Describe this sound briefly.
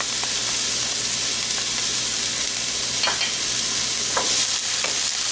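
Finely chopped onion sizzling in hot olive oil in a frying pan as it starts to sweat, stirred with a wooden spoon that taps the pan a few times.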